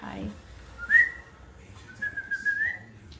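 A person whistling: a short, loud rising chirp about a second in, then a longer held whistle that lifts in pitch at its end.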